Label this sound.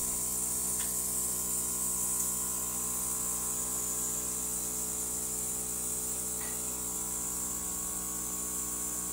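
airbrush compressor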